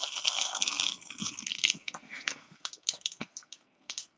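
Close rustling and crackling handling noise with many small clicks, dense for about the first two seconds, then thinning to scattered clicks and fading out near the end.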